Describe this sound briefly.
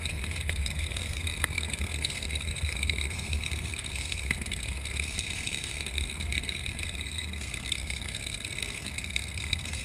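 Spitfire's Rolls-Royce V12 engine running at low power as the aircraft taxis, heard from inside the cockpit as a steady deep rumble that slowly grows quieter.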